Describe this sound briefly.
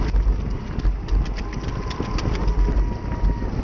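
Low, pulsing wind buffeting on a microphone set at road level, with scattered sharp clicks over it.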